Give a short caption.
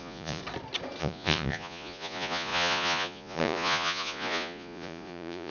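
Plastic food wrappers and cardboard boxes crinkling and rustling as gloved hands rummage through a wheelie bin and lift packs out, with a few sharper knocks.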